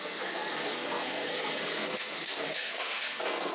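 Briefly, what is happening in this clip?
Antweight combat robots fighting: small electric motors whirring while the robots repeatedly bang and clatter into each other and against the arena's clear plastic walls, with many sharp impacts.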